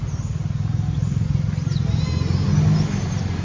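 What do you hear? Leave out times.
Long-tailed macaques giving brief high, wavering squeals over a steady low rumble.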